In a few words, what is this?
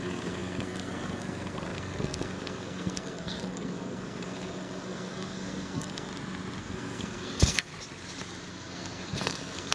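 dog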